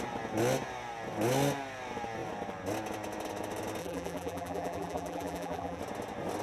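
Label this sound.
motorcycle engine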